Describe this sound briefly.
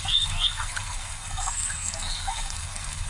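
A shallow brook babbling steadily over stones.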